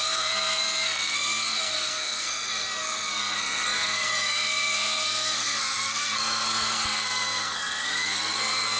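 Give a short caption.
Syma S37 Raptor remote-control helicopter's electric motor and rotors whining in flight, the pitch rising and falling as the throttle changes.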